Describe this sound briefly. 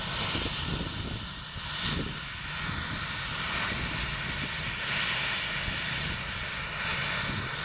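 Twin General Electric J85 turbojets of a Northrop F-5E Tiger taxiing: a steady high whine over a low rumble.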